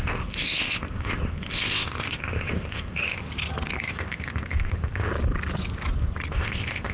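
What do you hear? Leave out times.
Tabby cat purring steadily while it chews dry kibble: a low continuous purr under many sharp crunching clicks.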